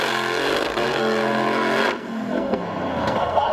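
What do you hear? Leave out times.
Formula Offroad hill-climb buggy's engine revving hard, its pitch swinging up and down again and again as the throttle is worked.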